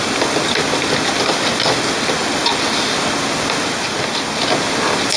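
Plastic clicks and taps as an HP 64 tri-color ink cartridge is pushed into an inkjet printer's cartridge carriage and latched. There are several light clicks, then one sharp, louder click near the end.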